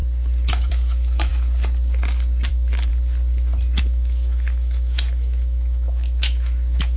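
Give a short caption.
Eating sounds: scattered chewing and small clicks as a spoon scoops rice from a stainless steel bowl, over a steady low electrical hum.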